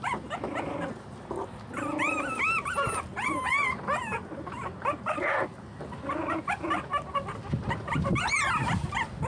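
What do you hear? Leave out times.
Young puppies whimpering and yipping: a run of many short, high-pitched cries that rise and fall, overlapping one after another.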